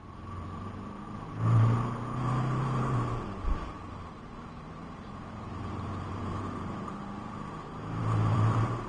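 Isuzu D-Max V-Cross 3.0-litre four-cylinder turbo diesel pulling under hard acceleration, heard from inside the cab. The engine note swells loudly, gives a sharp knock about three and a half seconds in and falls back, then swells again near the end.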